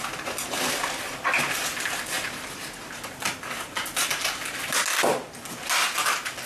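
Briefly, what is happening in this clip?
Clear plastic packaging crinkling and rustling in irregular crackles as it is pulled open by hand.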